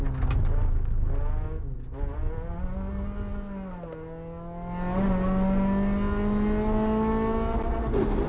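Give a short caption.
Competition car's engine heard from inside the cabin, accelerating hard: the pitch climbs steadily and drops sharply at each of several gear changes.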